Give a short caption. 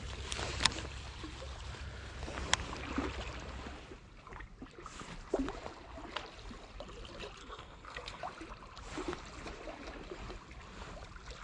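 Lake water sloshing and lapping at the shore.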